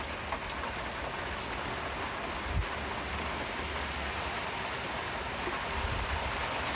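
Steady rushing noise of a rough, storm-driven sea breaking on the shore, with a brief low thump about two and a half seconds in.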